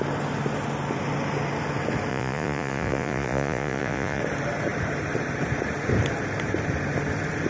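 Steady outdoor street background noise: a low traffic hum with faint scattered clicks and a slight swell about six seconds in.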